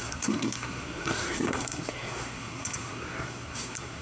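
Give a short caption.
Light, scattered clicks and taps of plastic Lego pieces being handled and set down on a tabletop.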